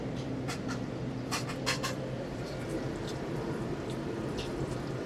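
Mushrooms frying in oil in a pan over a gas burner: a quiet sizzle with scattered small crackles, the busiest cluster about one and a half seconds in, over a steady low hum.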